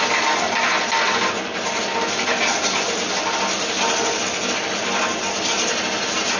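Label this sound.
sandpaper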